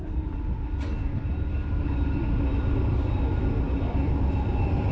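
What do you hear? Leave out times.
VIA Rail diesel-hauled passenger train approaching.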